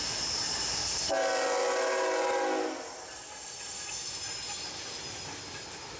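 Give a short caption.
CSX freight train led by a GE ES44AH locomotive sounding its horn in a series of blasts, the first two long, as it approaches and passes.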